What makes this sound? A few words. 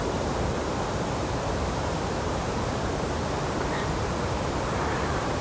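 background noise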